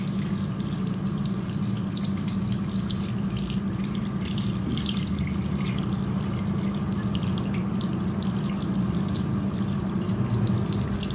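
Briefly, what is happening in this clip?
Tap water running steadily into a ceramic washbasin, splashing over hands being rinsed under the stream as dried henna paste is washed off.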